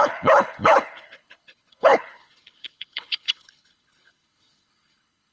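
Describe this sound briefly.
Hunting dog barking at a snake it has found on the ground.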